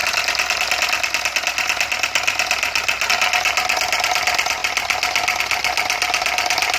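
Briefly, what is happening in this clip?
Homemade 12 V solenoid engine running: a coil on a syringe barrel pulls the plunger to turn a pulley flywheel, giving a fast, even clatter of clicks.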